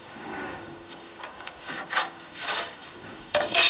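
Pencil scratching along a steel carpenter's square on a laminated-wood stair stringer as layout lines are drawn: several short strokes, then a few sharp clacks of the metal square against the board near the end.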